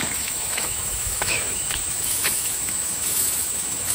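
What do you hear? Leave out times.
Clumps of grass and weeds being torn by hand out of dry soil.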